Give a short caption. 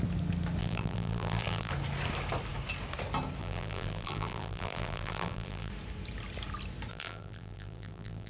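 Peyek kacang (peanut crackers) frying in hot oil in a wok, sizzling, while a spatula and a wire spider strainer knock against the pan now and then.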